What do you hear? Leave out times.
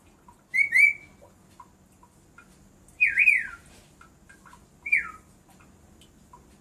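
Black-capped lory whistling.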